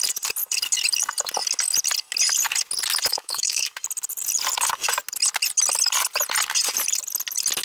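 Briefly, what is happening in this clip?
Rustling and clattering of clothes and household items being pulled out of a closet and handled: a dense run of quick clicks and knocks.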